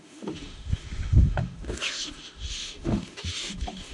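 Water slapping and knocking irregularly against a small boat's hull, with swishes of fly line being stripped in by hand.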